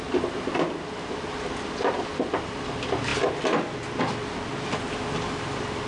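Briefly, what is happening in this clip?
Plastic front cover of a Legend instant electric water heater being pushed down and snapped onto its wall-mounted base.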